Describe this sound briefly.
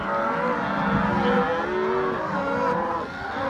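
A large herd of Simmental/Black Angus cross beef cattle bawling and mooing on the move, many calls overlapping one another with no break, over a steady low rumble.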